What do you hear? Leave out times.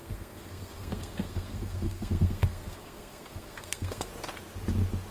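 A cat licking and nuzzling another cat's fur close up: a scattered run of small wet clicks and rustling.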